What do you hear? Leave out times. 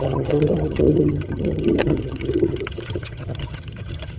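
Underwater sound heard through an action camera's housing: water rushing and gurgling, with scattered sharp clicks and knocks.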